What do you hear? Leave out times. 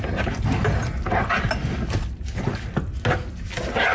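Seasoning being mixed into food by a gloved hand in a bowl: irregular squishing and rustling.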